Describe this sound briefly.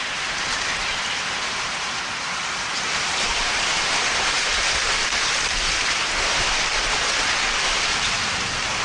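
Rain falling.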